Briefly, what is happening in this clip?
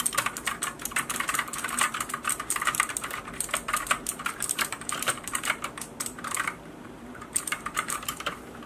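Fast typing on a Monstargear MK308 gaming mechanical keyboard fitted with clicky Gateron optical blue switches: a dense stream of sharp key clicks.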